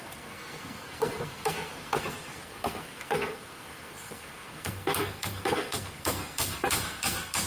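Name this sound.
tool striking bamboo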